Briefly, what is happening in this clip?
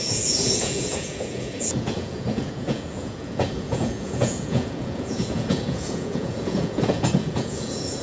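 Train wheels running on the rails: a steady low rumble with clattering and high wheel squeal that comes and goes.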